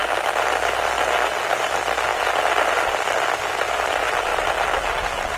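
Steady radio static hiss on an open channel with no reply. A low rumble creeps in underneath near the end.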